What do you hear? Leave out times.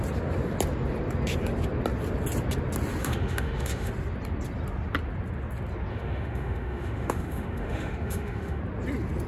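Pickleball paddles striking a plastic ball in a rally.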